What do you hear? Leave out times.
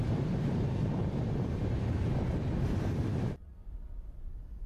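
Moving passenger train's running noise with wind buffeting the microphone at the open coach door.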